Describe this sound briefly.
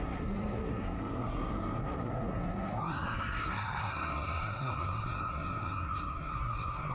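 Expedition Everest's Vekoma coaster train rumbles along the track under heavy wind noise on the microphone, while riders scream.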